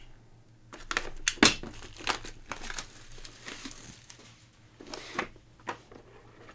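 Cardboard card box being opened by hand: a seal tearing and the lid and packaging rustling and scraping in scattered bursts, loudest about a second in.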